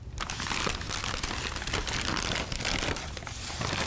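A McDonald's paper takeout bag crinkling and rustling as it is handed over, opened and rummaged through, with irregular crackles throughout.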